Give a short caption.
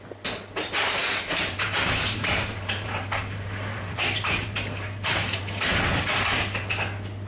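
A dog scratching and pawing at a glass door from outside, rattling the door in its frame in repeated, irregular bursts. A steady low hum runs underneath.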